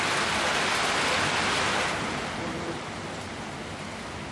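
Hailstorm: hail and rain falling hard in a dense, steady hiss. A little after halfway it turns quieter and duller.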